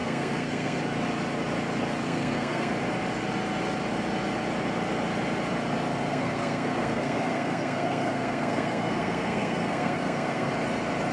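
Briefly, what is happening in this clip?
Small gasoline engine of a portable generator running at a steady speed.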